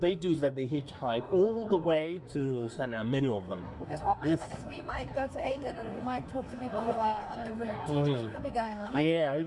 Discret, Sana'a, Yémen - Tanzanian Taxi driver in Sana'a
Tanzanian Taxi driver in Sana'a talk about the situation
Sana'a, Yemen